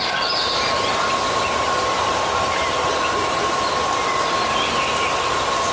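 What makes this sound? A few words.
bird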